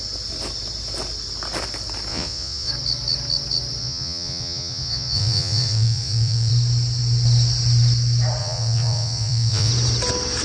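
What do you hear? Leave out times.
Crickets chirring in a steady, high, continuous trill.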